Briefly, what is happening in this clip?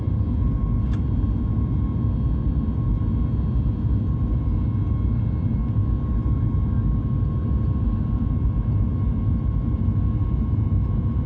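Boeing 737 MAX 8's CFM LEAP-1B turbofan engines at climb thrust just after takeoff, heard inside the cabin: a loud, steady low rumble with a constant whine above it.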